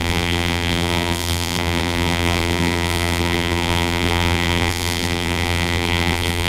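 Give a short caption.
Bush ambience: insects droning steadily at a high pitch.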